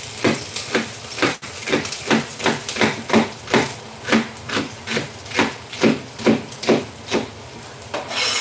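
Rhythmic scraping strokes, about two or three a second, with one sharp click about one and a half seconds in; the strokes stop near the end.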